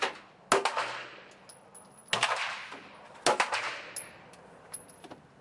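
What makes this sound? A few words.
pistol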